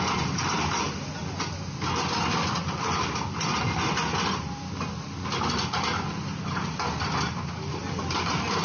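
LiuGong tracked excavator's diesel engine running steadily under load, with irregular noisy bursts about once a second as the hydraulics work the boom and bucket in loose soil.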